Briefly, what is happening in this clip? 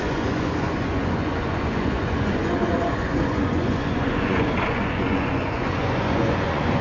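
Heritage passenger carriages rolling past on the track, a steady rumble of wheels on rail with a few sharp clicks.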